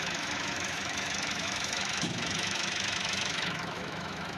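Tractor diesel engine running steadily, with one clunk about two seconds in and a hiss over it that drops away near the end.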